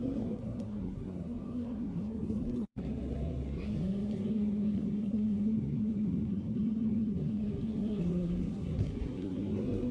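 Vehicle engine running steadily under way, with road rumble, heard from inside the cabin. The sound cuts out for an instant about two and a half seconds in.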